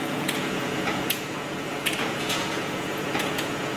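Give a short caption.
Automatic container dispenser and belt conveyor running with a steady machine hum and a thin high whine that comes and goes.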